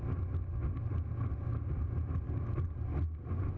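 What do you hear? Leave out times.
Motorboat running at high speed: a loud, steady low rumble of engine, wind and water rushing past, with many small irregular knocks throughout.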